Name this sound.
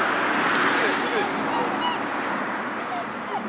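puppy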